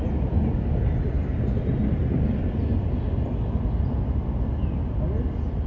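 A train passing a crossing: a steady, even low rumble. Short, high, falling bird chirps sound over it now and then.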